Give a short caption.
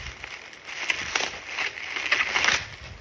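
Packaging being handled and unwrapped: irregular crinkling and rustling.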